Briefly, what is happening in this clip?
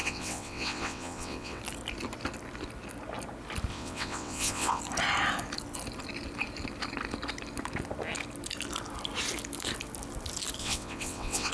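Close-miked biting, tearing and chewing of an air-fried, pepper-seasoned chicken drumstick, with repeated sharp bites through the meat and skin and wet chewing between them.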